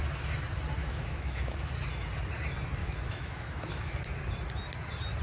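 Steady low outdoor rumble with faint scattered ticks, and two sharp clicks near the end, about a second apart.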